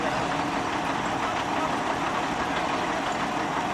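Heavy truck diesel engine idling steadily.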